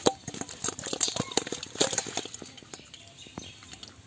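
Live climbing perch flapping in a stainless steel bowl: a rapid, irregular run of sharp taps and clinks as their bodies and tails slap the wet metal, thinning out after about two and a half seconds.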